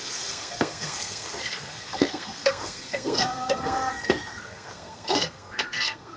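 Slotted metal ladle scraping and clinking irregularly against a metal pot while stirring chicken masala, with the masala sizzling as it fries.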